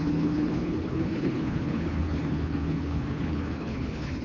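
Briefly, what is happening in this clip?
Fire engine's diesel engine idling steadily.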